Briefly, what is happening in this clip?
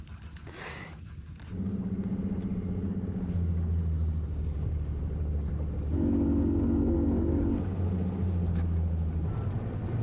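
Bass boat's outboard engine running across the water, with wind and water noise.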